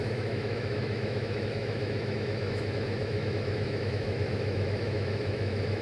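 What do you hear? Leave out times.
Electric fan running steadily with a low hum.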